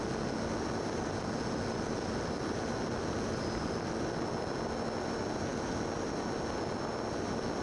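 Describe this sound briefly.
FPV model aircraft's motor and propeller running steadily in flight, heard from the onboard camera: a constant rush of noise with a steady high whine and a low hum on top.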